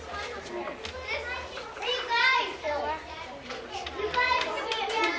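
Kindergarten children chattering and calling out over one another, several high young voices overlapping throughout.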